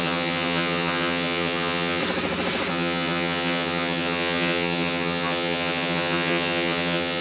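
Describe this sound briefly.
Bench-mounted grinder with its disc running steadily, grinding down the edges of brake pads pressed against it: a continuous motor whine over an abrasive hiss.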